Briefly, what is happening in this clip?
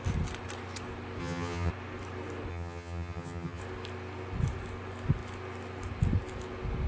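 Small, scattered clicks and ticks from a micro screwdriver driving tiny screws into a camera's new lens and CCD assembly, with soft bumps of fingers handling the parts, over a steady low hum.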